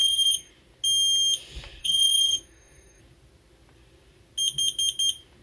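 Kidde combination smoke and carbon monoxide alarm on self-test: its piezo horn sounds three long beeps, the temporal-three smoke signal, then after a pause four short quick beeps, the temporal-four carbon monoxide signal.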